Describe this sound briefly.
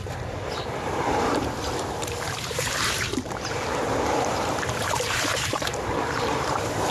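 Hands squelching and sloshing through wet sand-cement slurry in a plastic tub: repeated wet splats and squishes as the mud is squeezed, with trickling and splashing as handfuls of slurry drip back into the water.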